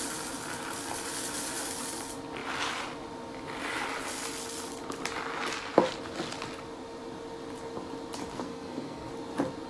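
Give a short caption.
Dry rice poured from a bag into an empty Pringles tube: a rushing hiss of grains hitting the tube, in two pours.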